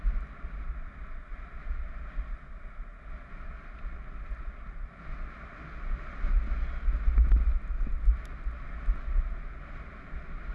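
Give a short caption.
Rumble and rattle of a Scott Gambler downhill mountain bike descending a rocky gravel trail, heard through a helmet-mounted GoPro HERO3 housing, with wind buffeting the camera.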